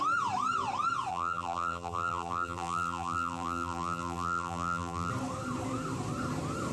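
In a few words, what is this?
siren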